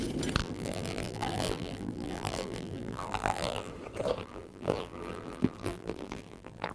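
Close-miked eating of crisp food: repeated irregular crunches of biting and chewing.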